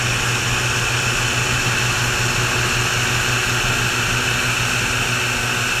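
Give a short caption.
Antique outboard motors running steadily at cruising speed on small aluminum boats: an even, unchanging engine drone over the rush of water past the hulls.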